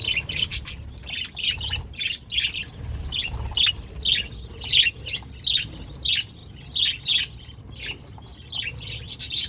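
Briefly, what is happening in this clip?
Budgerigars chirping and chattering: a steady stream of short, high chirps from the flock.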